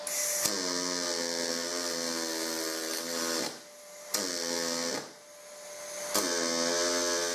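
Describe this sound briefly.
Pulse MIG brazing with silicon bronze wire on stainless steel plate.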